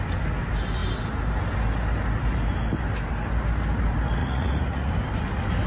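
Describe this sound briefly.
Steady low rumble of road and wind noise from a moving vehicle, with other traffic going past, including a bus.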